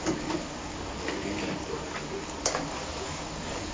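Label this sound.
stir-frying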